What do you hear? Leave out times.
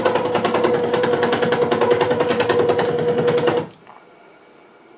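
Homemade automatic sliding panel saw running: a rapid, even mechanical rattle over a steady hum.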